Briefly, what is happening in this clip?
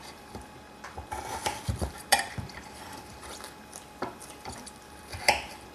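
A kitchen utensil clinking and scraping against a pan in irregular bursts of short knocks with brief pauses, some of the knocks ringing briefly.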